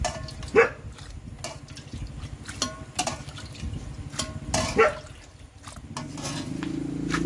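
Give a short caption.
Metal ladle scooping soup from a pot and pouring it into a bowl: liquid splashing and sharp clinks of metal against the pot.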